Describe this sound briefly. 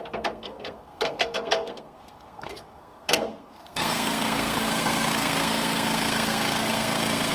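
A few knocks and clatters.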